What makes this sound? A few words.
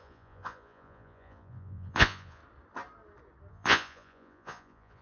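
rifle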